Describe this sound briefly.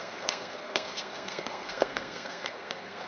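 Paper sleeve and cardboard box being handled and pulled at: card and paper rubbing, scraping and rustling with scattered sharp ticks.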